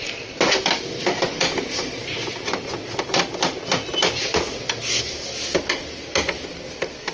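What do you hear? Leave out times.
Irregular plastic clicks and ticks as a screwdriver pries the back cover of an HP Omni 120 all-in-one PC off its clips.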